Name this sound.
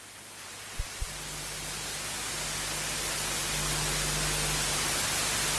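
static noise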